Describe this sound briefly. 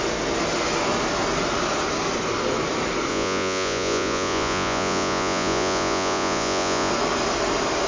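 Gas welding torch flame hissing steadily as it heats a cracked bell to brazing temperature for silver soldering.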